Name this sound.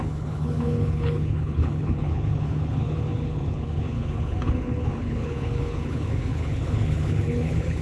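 excavator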